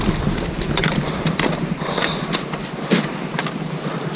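Hikers' footsteps crunching on a rocky, gravelly trail, with irregular sharp taps of trekking poles striking stone.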